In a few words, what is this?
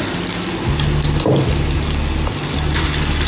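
deep frying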